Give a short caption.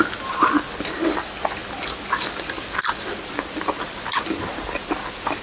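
Close-up sound of a man eating by hand: chewing.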